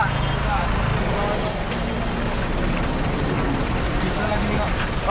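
Small motorcycle engine idling close by, stopping or fading about a second in, with a steady background din of people around it.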